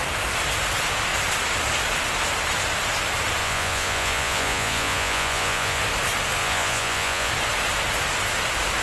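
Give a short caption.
Steady, even hiss like falling rain, with faint scattered ticks.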